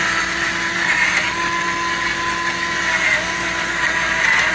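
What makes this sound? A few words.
pepper grinder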